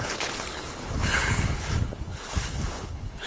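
A man breathing hard close to the microphone, two heavy breaths about two seconds apart, over rustling of coat fabric and handling noise, with a few sharp clicks about half a second in.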